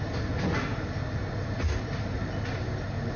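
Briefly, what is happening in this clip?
Pot of soup broth heating on a gas stove burner: a steady low rumble.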